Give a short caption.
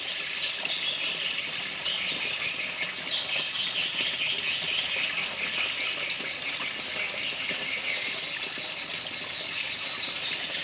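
Continuous high-pitched chirping, with many short calls overlapping, and an occasional louder tap.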